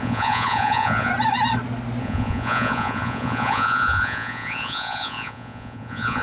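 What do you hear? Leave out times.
Electric drive motor and gearing of a Furitek Fury Wagon 1/18-scale RC crawler whining in three bursts of throttle.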